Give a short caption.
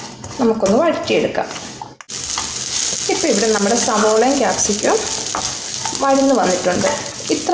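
Chopped onions and capsicum sizzling in hot oil in a nonstick kadai, stirred and scraped with a plastic spatula.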